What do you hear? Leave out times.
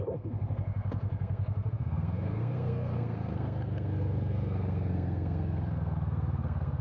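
Motorcycle engine running.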